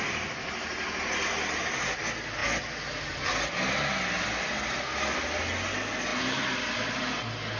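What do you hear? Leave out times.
Ford 6600 tractor's three-cylinder diesel engine running under load as it pushes soil with its front blade, the engine note rising and falling as the throttle and load change.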